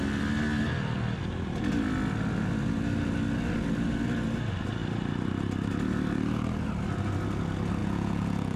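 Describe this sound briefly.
Enduro dirt bike engine running hard under the rider, its pitch rising and falling again and again as the throttle is opened and closed over rough trail.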